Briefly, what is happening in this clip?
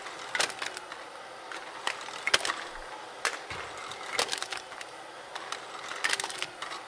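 Homemade motor-driven can crusher, with a crank rod and piston ram, crushing aluminium drink cans one after another.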